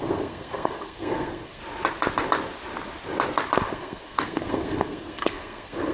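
Paintball markers firing in quick strings of sharp pops: a burst of four shots about two seconds in, another burst of three or four about a second later, and a single shot a second after that, over soft rustling.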